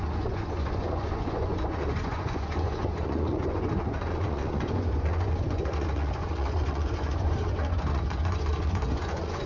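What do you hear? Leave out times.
Thunder Mountain mine-train roller coaster running along its track: a steady, low-heavy rumble.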